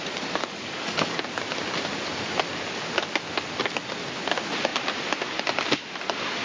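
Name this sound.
rain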